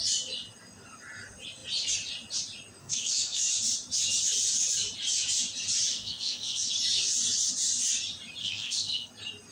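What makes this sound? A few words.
sizzling food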